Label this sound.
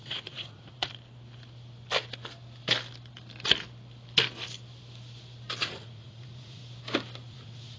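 footsteps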